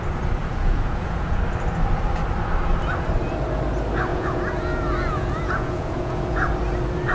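Bird calls, a run of short calls starting about two and a half seconds in, some wavering in pitch. Under them is a steady low rumble with a faint hum.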